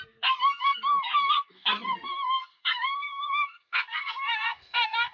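A young dog yelping and howling in distress as it is held by the tail and forced into a sack. It gives a rapid run of about seven high, wavering cries, each under a second long.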